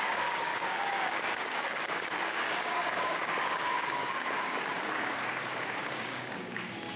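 Audience applauding steadily, with a few voices calling out over the clapping; the applause thins out near the end.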